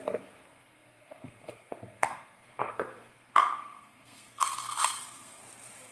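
Stainless steel mixer-grinder jar clinking and knocking as it is handled and set down on the counter, a string of sharp metallic knocks with the loudest ring about three and a half seconds in. About four and a half seconds in comes a short rattling hiss as sugar is poured into the steel jar from a plastic measuring cup.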